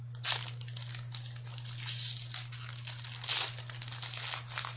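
Plastic trading-card pack wrapper crinkling and being torn open in several short rustling bursts, over a steady low hum.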